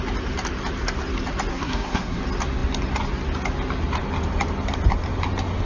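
Hooves of a pair of carriage horses clip-clopping at a walk on pavement as they pull a horse-drawn hearse, over a steady low rumble. One louder thump comes about four and a half seconds in.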